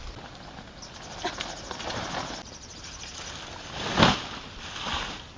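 Taro stalks and leaves rustling and snapping as they are picked by hand, with one sharp crack about four seconds in.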